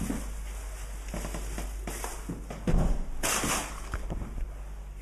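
Soft knocks and rustles as a handheld camera is moved around a room, with one loud low thump about halfway through, over a steady low hum.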